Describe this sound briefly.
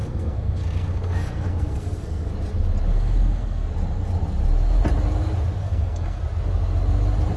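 Semi truck's diesel engine running with a steady low rumble as the truck drives slowly.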